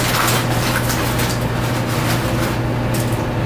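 Soft rustling and handling noises as a strip of bacon is pulled from its paper wrapping, thinning out after about a second and a half, over a steady low hum.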